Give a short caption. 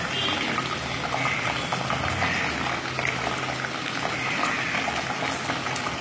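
Watery tomato chutney with dates and raisins boiling in a pot on a gas stove: a faint, steady bubbling with many small pops.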